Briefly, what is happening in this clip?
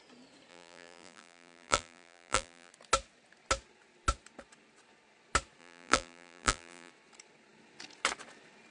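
Machete blade striking bamboo on a wooden log as split culms are chopped into strips.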